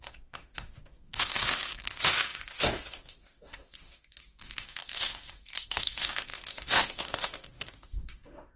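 Foil wrapper of a Panini Mosaic basketball card pack being torn open and crinkled, in two loud spells of crinkling. Light clicks of stiff trading cards being handled come before and after.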